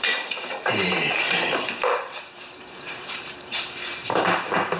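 Metal clinking and knocking as tools and parts are handled on an old Tecumseh mower engine during tank removal: two sharp clacks, about a quarter second and two seconds in, with quieter rattling and taps between and near the end.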